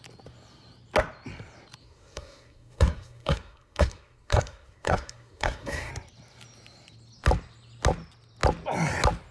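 Wooden baton knocking on the spine of a 1075 carbon-steel bushcraft knife, hammering the blade through a hard knot in a log round. About a dozen sharp knocks come in quick runs with short pauses, and a short rough scraping sound comes about nine seconds in.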